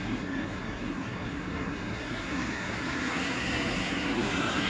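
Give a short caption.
Outdoor traffic noise.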